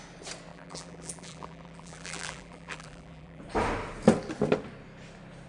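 Plastic front bumper cover of a car being handled and set down: faint clicks and rustling, then a soft bump and a couple of sharp clicks around three and a half to four and a half seconds in, over a steady low hum.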